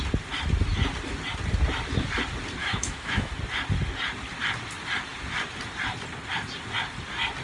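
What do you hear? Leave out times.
Several people panting rapidly in unison through outstretched tongues, like a dog, in a fast, even rhythm: a Kundalini yoga breath driven from the diaphragm.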